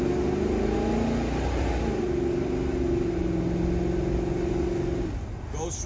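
A 1972 Chevelle's 502 cubic-inch big-block V8, heard from inside the cabin as the car pulls away under power. The engine note shifts about one and a half seconds in, holds steady, then drops away near the end.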